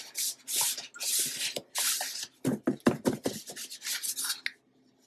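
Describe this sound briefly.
Chicken pieces shaken in seasoned flour inside a lidded bowl.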